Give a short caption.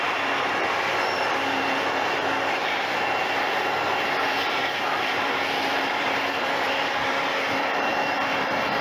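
Electric air blower running steadily with a constant whine, blasting air through the fins of a dehumidifier's dusty coil to blow the dirt out.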